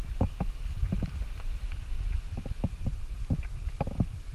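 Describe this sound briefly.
Wind buffeting the camera microphone as a steady low rumble.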